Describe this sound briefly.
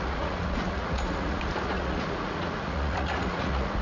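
Diesel engine of a log loader running steadily at work, with a few sharp knocks.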